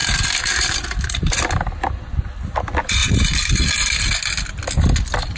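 Small hard pieces clattering out of a toy dump truck's tipped bed into a metal tin, then rattling and clinking in the tin as a hand stirs through them, in two bursts about three seconds apart.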